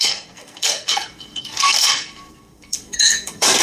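Ice cubes poured from a measuring cup into a blender jar, clattering and clinking in several short bursts, loudest about two seconds in and near the end.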